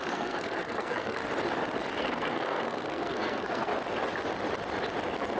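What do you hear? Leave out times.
Freight cars of a metre-gauge freight train rolling past, a steady noise of steel wheels on the rails with scattered clicks.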